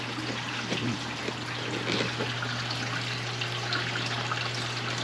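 Water trickling through a Dutch-bucket hydroponic system, with a steady low hum underneath.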